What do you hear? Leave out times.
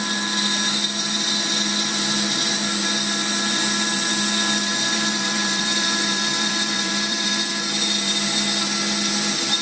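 CNC router spindle running steadily at high speed while cutting a sheet, together with the air rush of its dust-collection hose: a constant motor whine with several fixed tones over a hiss.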